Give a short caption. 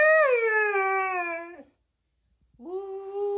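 Alaskan malamute howling along with a woman who howls with it: long, drawn-out howls that waver in pitch, separated by short pauses.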